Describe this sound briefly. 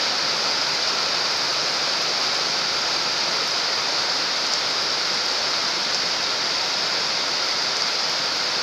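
Steady rain falling on a pond's open water, a dense, even patter of drops on the surface.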